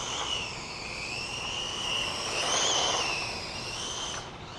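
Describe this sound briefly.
A 7700kv brushless electric motor in a Tamiya DF03RA RC drift car whines as it is driven.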